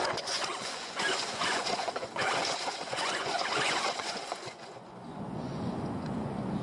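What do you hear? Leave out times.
Onboard sound of an RC buggy driving over grass: its motor whines, and in two long stretches the car's run through the grass and over rough ground brings a dense rustling and rattling.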